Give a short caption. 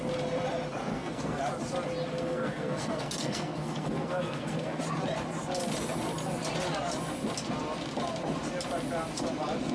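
A 1926 Brill interurban trolley running over the rails with a steady rumble and clatter.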